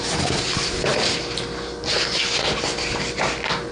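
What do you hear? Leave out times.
Handling of a picture book's pages.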